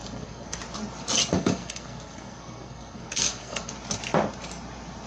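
A few short, sharp clinks and knocks, a cluster about a second in, then single ones about three and four seconds in: straws going into tall glasses of ice and the blender jar being handled at the counter.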